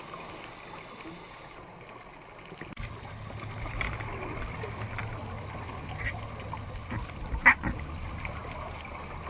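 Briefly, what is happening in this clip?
Muffled underwater sound through a camera's waterproof housing.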